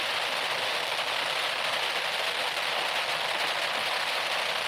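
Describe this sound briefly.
A crackling coconut firework fountain burning: a dense, unbroken crackle of many small pops over the fountain's hiss.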